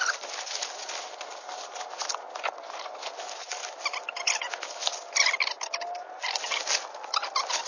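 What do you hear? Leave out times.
Dry leaf litter crackling and rustling in irregular bursts of clicks as a deer carcass is cut open with a knife and handled and shifted on the forest floor during field dressing.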